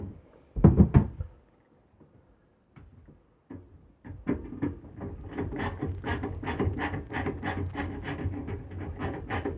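A self-tapping screw being driven in by hand with a screwdriver, rasping in quick repeated strokes, about three a second, from about three and a half seconds in. There is a single knock about half a second in.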